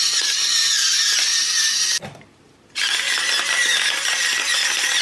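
Twist grinder mill grinding black peppercorns, a steady gritty grinding with fine clicks, which stops about one and a half seconds in; after a short pause a salt mill grinds the same way.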